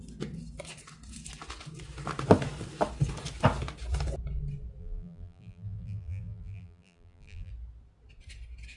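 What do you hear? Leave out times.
Hands crushing and crumbling dry, powdery blocks: irregular crunching and crackling with sharp snaps as pieces break.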